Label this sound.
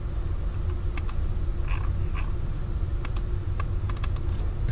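clicks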